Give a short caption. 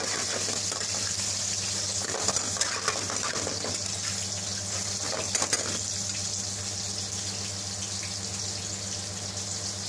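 Metal spoon stirring and scraping curry in a metal frying pan, clinking against the pan in several short bursts, over a steady sizzling hiss and a low hum.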